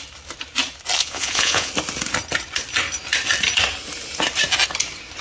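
Irregular clicks, taps and knocks of a hard plastic EVAP charcoal canister and its rubber hoses being handled and tugged as it is worked loose from a motorcycle frame where it catches under the fuel tank, with a brief stretch of rustling near the end.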